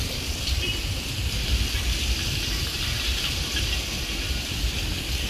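Wind buffeting the microphone in uneven gusts, a low rumble over a steady high hiss.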